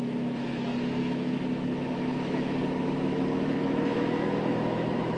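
Type 90 tank's ten-cylinder two-stroke diesel engine running steadily as the tank approaches, its note rising slightly and growing gradually louder.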